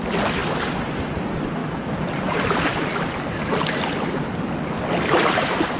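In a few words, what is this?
waves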